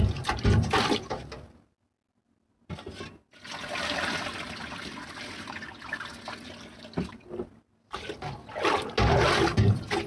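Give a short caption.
Water being poured into a plastic mug sitting on the gravel of an aquarium as the tank is filled, splashing and trickling over the gravel. It comes in several pours with short breaks.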